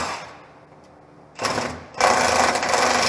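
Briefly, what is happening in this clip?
Milwaukee impact wrench hammering out the rusty belly-pan bolts on a John Deere 850B dozer. It runs in two long bursts.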